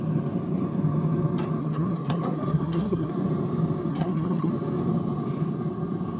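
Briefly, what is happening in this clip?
Steady hum of a running Recteq pellet smoker.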